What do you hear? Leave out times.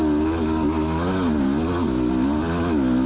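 Dirt bike engine running hard, its pitch rising and falling again and again as the throttle is worked through a trail section.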